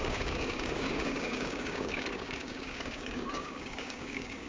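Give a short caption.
Wind rushing over an action camera's microphone as a mountain bike rolls fast down a dirt trail, mixed with the rolling noise and occasional knocks of knobby tyres on hard-packed dirt.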